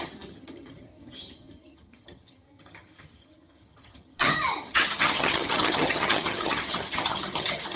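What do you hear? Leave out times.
Two taekwondo board breaks, each a sharp kiai shout with the crack of a board breaking under a kick.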